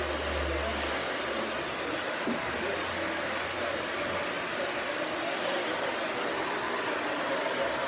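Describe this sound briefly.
Canister vacuum cleaner running steadily, its motor and suction making an even whooshing hum while the hose and wand are worked over the floor.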